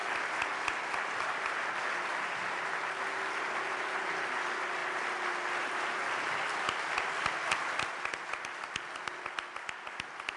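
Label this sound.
audience applause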